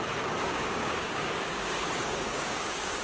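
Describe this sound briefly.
Ocean surf: waves breaking and washing up the shore in a steady rush that swells gently and eases.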